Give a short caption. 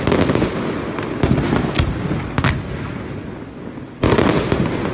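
Aerial firework shells from a Pirotecnia Ferrández display bursting in steady succession.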